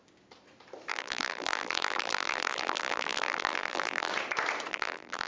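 Audience of schoolchildren applauding: a dense patter of many hands that swells in about a second in, holds steady, and dies away near the end.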